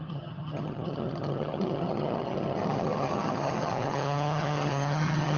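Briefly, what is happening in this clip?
Small two-stroke chainsaw engines running.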